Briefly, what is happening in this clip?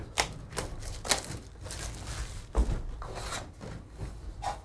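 Panini Prizm football hobby box being handled and opened by hand, its cardboard lid lifted and the foil card packs inside rubbing and sliding together: a string of irregular crackles, rustles and taps.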